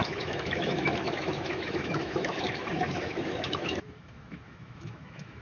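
Spring water running into a plastic jerrycan held with its mouth under the surface, filling it. The sound stops abruptly about three and a half seconds in, leaving only faint clicks.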